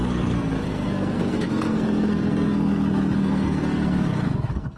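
Engine idling steadily, then stopping about four and a half seconds in.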